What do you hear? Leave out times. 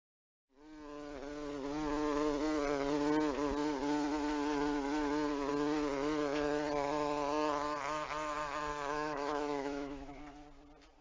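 Bumblebee buzzing.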